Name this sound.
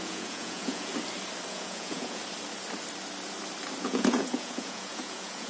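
background noise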